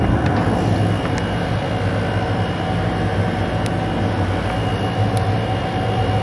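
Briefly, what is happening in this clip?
Steady machine hum and hiss with a few faint clicks.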